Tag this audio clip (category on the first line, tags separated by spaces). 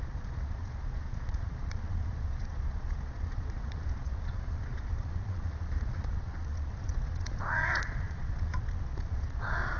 Soundscapes > Nature
soundscape phenological-recording